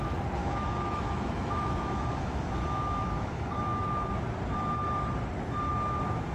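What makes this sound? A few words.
garbage truck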